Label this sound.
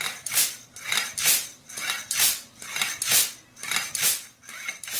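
bicycle pump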